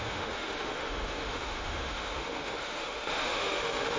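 Kobalt 40-volt cordless electric pole saw running, its chain cutting into a sapling. The sound grows louder and harsher about three seconds in.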